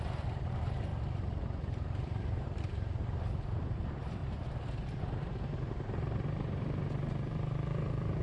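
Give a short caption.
A motor vehicle's engine running steadily throughout.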